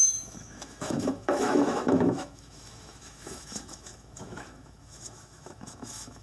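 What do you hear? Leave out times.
Metal-on-metal clinks as a wrench and the oil-pan drain bolt are handled.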